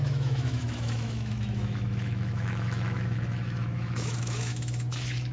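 A propeller plane flying past low, its pitch falling as it goes by, over a motorcycle engine running steadily at road speed. A short burst of hiss comes about two thirds of the way in.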